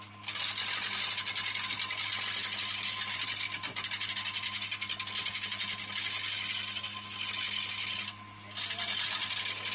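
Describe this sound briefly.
A motor-driven woodworking machine running with a steady hum while a tool scrapes and rasps continuously against the wood being shaped.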